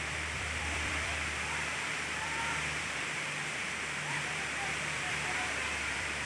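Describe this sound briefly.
Steady rush of a waterfall cascading over rock terraces, with faint distant voices of people at the falls.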